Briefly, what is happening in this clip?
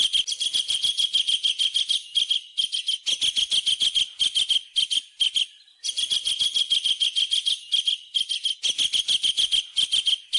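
Kingfisher call: a long, rapid series of high-pitched repeated notes in two bouts.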